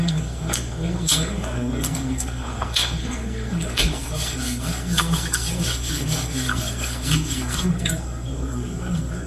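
Close-up eating sounds: a person chewing a chopped cheese slider on a soft roll, with small mouth clicks and smacks, three of them sharper in the first half, over a steady low hum.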